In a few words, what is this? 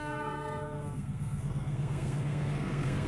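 diesel locomotive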